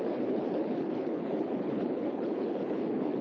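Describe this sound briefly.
Steady wind rushing over the microphone, an even, continuous rush with no breaks or gusts standing out.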